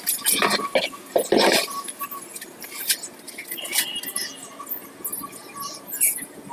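Scattered light clicks and taps from hands and a flat wooden tool working a small clay figure, busiest in the first two seconds and sparser after.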